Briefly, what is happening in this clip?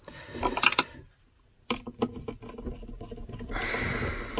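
Small handling clicks and taps of a screwdriver and plastic parts as the cable clamp is fitted on an extractor fan's wiring box.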